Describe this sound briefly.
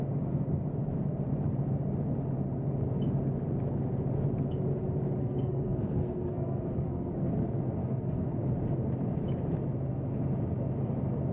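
Neoplan N 4416 Centroliner city bus driving, heard from inside the bus: a steady engine drone with light rattles and clicks from the interior.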